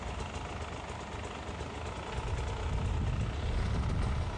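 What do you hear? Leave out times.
Enduro dirt bike engine idling.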